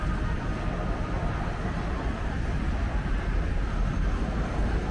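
Steady city street noise with a low rumble of traffic.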